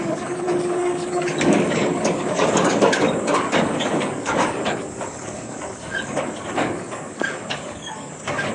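Tractor engine running steadily, then from about one and a half seconds in its steel trolley rattles and clanks over the rough dirt track, the knocking getting quieter as the tractor pulls away.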